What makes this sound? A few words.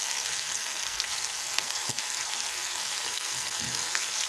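frying food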